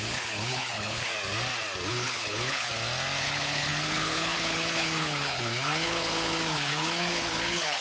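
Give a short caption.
Gas chainsaw cutting tree limbs.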